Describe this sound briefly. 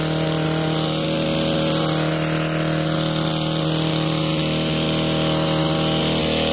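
Stihl KM 131 R KombiMotor four-stroke (4-MIX) engine driving a power scythe attachment, running at full throttle.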